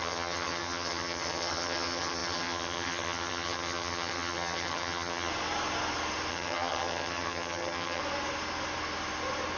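A steady mechanical hum with an even hiss over it, unchanging throughout, like a fan or small motor running in the room.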